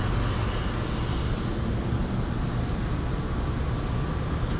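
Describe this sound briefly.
Motorcycle engine idling steadily, with two slight swells in loudness.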